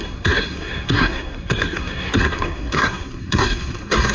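Repeated strikes of a digging tool into the soil over a metal-detector target, about one every 0.6 seconds, seven in all.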